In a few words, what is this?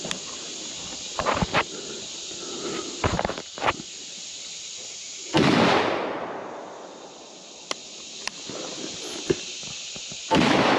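shotgun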